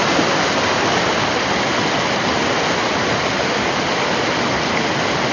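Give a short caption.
Rushing mountain creek.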